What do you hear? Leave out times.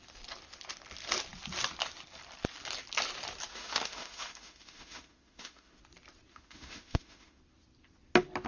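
Clear plastic packaging bag crinkling and tearing as it is pulled open by hand.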